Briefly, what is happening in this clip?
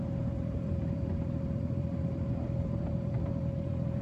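Miniature railway locomotive's engine running steadily as the train moves along, a low drone with a steady whine held above it.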